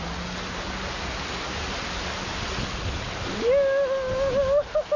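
Steady rush of splashing water. Near the end, a loud, drawn-out pitched call holds for about a second, then breaks into several short notes.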